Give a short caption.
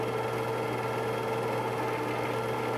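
8mm film projector running: a steady mechanical whir and rattle from its motor and film transport, unchanged throughout.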